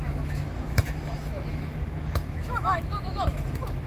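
Beach volleyball rally: sharp slaps of hands on the ball, one about a second in and another a little past two seconds, over a steady low outdoor rumble.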